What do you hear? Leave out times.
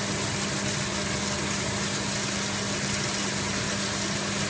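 Brush-roller seashell washing machine running steadily: a constant low hum from its drive under an even hiss as the brush rollers turn the shells.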